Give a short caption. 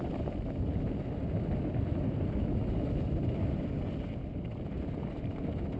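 Mountain bike riding fast down a leaf-covered dirt trail: tyres rumbling and the bike rattling over bumps, with wind noise on the microphone, getting louder as speed builds.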